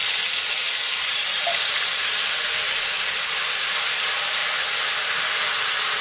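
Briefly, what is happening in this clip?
Chili paste sizzling and frying in hot oil in a wok while it is stirred with a wooden spatula.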